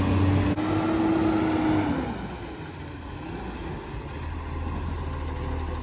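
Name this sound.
garbage truck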